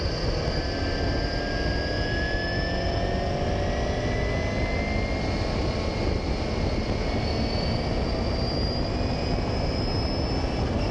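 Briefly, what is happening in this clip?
Onboard sound of a 1976 Beagle Mk4 Clubmans race car at speed: its engine running hard, the pitch climbing slowly as it accelerates, under heavy wind and tyre noise.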